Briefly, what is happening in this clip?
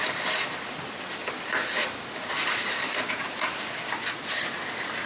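Copper tissue foil crinkling and rustling as fingers fold and crease it: irregular soft scrapes with sharper crackles.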